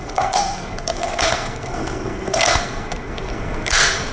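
Heavy-duty kitchen shears cutting through a raw chicken's rib bones along the spine: a run of sharp snips and crunches at irregular intervals, the loudest near the end.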